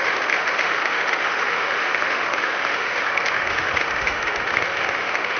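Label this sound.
crowd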